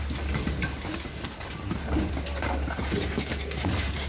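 Patira–Hyderabadi cross goats' hooves tapping and scuffing on a tiled floor: scattered, irregular light taps.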